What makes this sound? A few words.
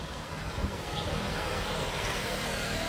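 vehicle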